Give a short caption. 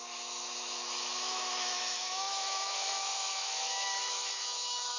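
Tractors running tractor-driven grass mowers through standing grass: a steady engine-and-mower whir with several fixed tones and a high hiss.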